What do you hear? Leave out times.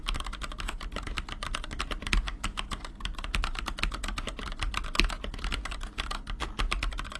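Fast, continuous typing on a Monstargear Ninja87 Arc XD mechanical keyboard with a full acrylic case and Gateron Black linear switches: a dense run of keystroke clacks with a couple of brief pauses.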